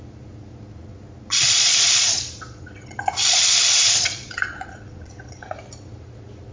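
Water from a single-lever faucet splashing into a sink basin in two short runs of about a second each, the tap turned on and off twice, followed by a few drips.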